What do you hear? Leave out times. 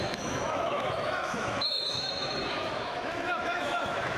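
Live basketball game sound in a gym: a ball bouncing on the court under the continuous chatter and calls of players and spectators.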